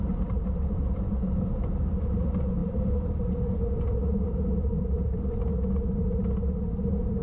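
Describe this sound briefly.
Car engine running at a steady, unchanging pitch under light load while coasting downhill, over a constant low road rumble.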